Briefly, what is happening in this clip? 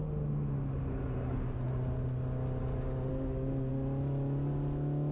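Peugeot 106 engine heard from inside the cabin under hard acceleration, over road and wind noise. Its pitch climbs slowly through long gears and drops sharply at gear changes.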